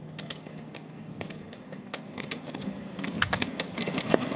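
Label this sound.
roller skis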